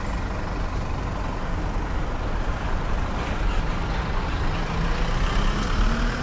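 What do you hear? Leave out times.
Road traffic noise.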